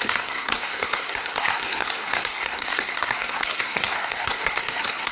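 Large seated audience applauding, a dense and steady patter of many hands clapping.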